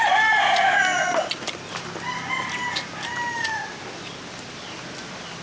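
A rooster crows once, loud, for about a second and a half, starting a moment in. A fainter, more distant crow follows about two and a half seconds in.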